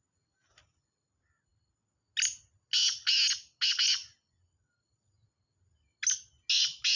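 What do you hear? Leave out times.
Caged black francolin calling.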